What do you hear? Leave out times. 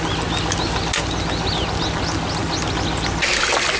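A lure cast with a fishing rod and reel: a couple of sharp clicks.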